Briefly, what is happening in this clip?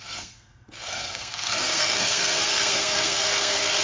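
Handheld power tool, likely driving fasteners while the motorcycle's bodywork is put back together. It gives two short bursts.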